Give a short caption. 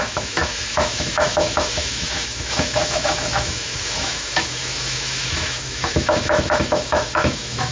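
Ground beef sizzling as it browns in a stainless steel sauté pan.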